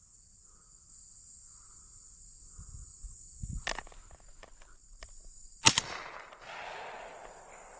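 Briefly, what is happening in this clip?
Shotgun shots fired at doves.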